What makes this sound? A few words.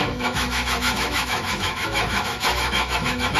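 metal file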